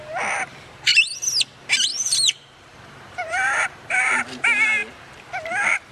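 Baby macaque crying in a run of eight short, wavering calls, each about half a second long. The second and third, about a second and two seconds in, are higher, arching squeals.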